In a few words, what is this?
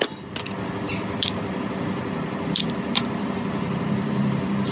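metal parts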